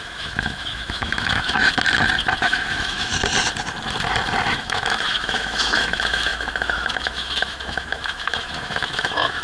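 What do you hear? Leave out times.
Newborn mini pig piglets play-fighting: scuffling.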